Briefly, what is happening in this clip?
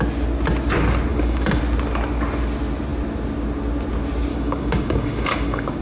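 Boiled saltfish being broken up by hand in a clear plastic container: faint, irregular clicks and taps of fingers and fish pieces against the plastic.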